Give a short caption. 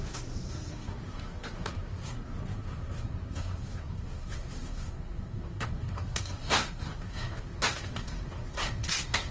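Scattered clicks and knocks of plastic photocopier parts being handled and fitted back into the machine, a few louder knocks among them, over a steady low hum.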